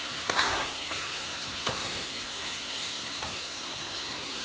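Diced meat frying with a steady sizzle in a nonstick wok as a wooden spatula stirs it, with a few short scrapes of the spatula against the pan.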